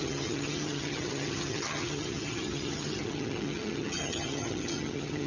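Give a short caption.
Prawns deep-frying in a large pan of hot oil over a commercial stand gas burner: a steady low roar with frying sizzle on top.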